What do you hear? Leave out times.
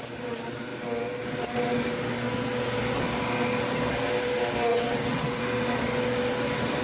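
Upright vacuum cleaner running steadily while it is pushed back and forth over a rug to pick up confetti and paper scraps.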